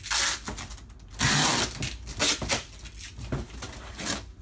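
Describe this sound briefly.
Packing tape being pulled off a tape dispenser in several strips with a ripping rasp and torn off, against the flaps of a cardboard box.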